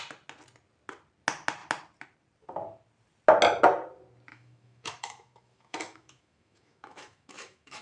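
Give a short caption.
A spoon scraping and pressing wet lemon pulp through a stainless-steel mesh sieve, with irregular short scrapes and knocks as the sieve is handled and the pulp is scraped out into a plastic container.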